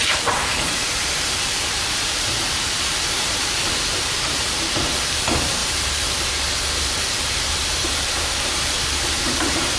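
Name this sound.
plasma cutter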